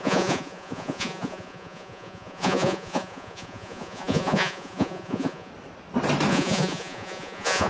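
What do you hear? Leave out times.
Hammer and punch driving out the pin that holds the plastic tilting block on a cast aluminium clamp in a bench vise: sharp taps and knocks at irregular intervals, some in quick runs of two or three.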